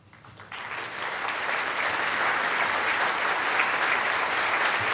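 Audience applauding, starting about a second in and swelling to steady clapping, with a single low thump near the end.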